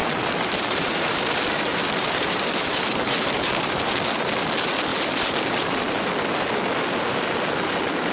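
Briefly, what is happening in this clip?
Loud, steady rush of wind and road noise from a semi truck's cab at highway speed, blowing across the microphone held at the open window.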